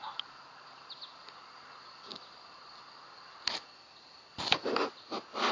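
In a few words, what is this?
car door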